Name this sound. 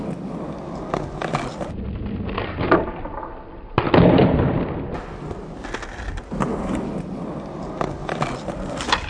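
skateboard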